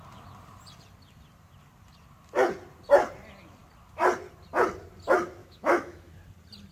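Bouvier des Flandres barking six times while working sheep: a pair of barks, then four more in a row about half a second apart.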